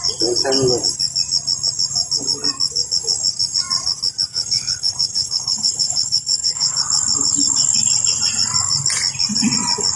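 Insects chirping, cricket-like: a high, even pulsing trill at about five pulses a second, with a second steady high buzz above it.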